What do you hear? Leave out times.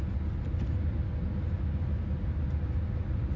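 Steady cabin noise inside a Boeing 787-8 airliner descending through cloud: a constant low rumble of engines and airflow, with faint steady hum tones above it.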